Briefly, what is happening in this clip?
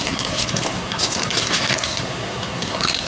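Foil wrapper of a Panini Prizm basketball card pack crinkling and tearing as the pack is opened, in irregular crackles.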